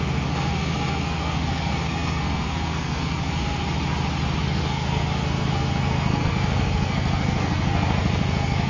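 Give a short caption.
A 42-inch bandsaw mill running steadily as its blade rips a teak plank lengthwise.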